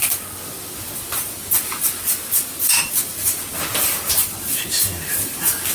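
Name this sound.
paintbrush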